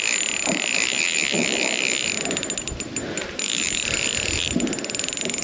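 Spinning reel cranked quickly to bring in a hooked trout, its gears giving a rapid whirring rattle in spurts, with a pause about two seconds in.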